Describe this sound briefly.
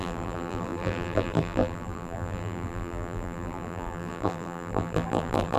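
Irregular sharp clicks and taps, single and in quick clusters, as a kitten scrambles and swats on a plastic desk-fan base and a hand pats at it, over a steady low background noise.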